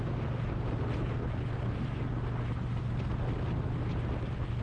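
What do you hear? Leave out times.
Motorcycle engine running steadily while riding at road speed, with wind noise rushing over the microphone.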